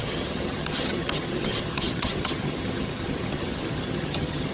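A quick run of short scrapes and clicks about a second in, and one more click near the end, over a steady low background noise.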